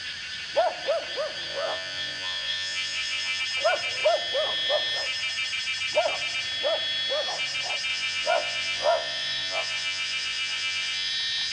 Cicada sounds, Dogs barking
Zoom H2n MS+XY